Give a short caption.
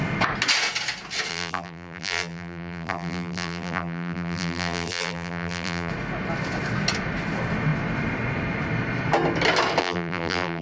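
Workshop noise: steel chain clinking and rattling as it is handled, with sharp metallic knocks.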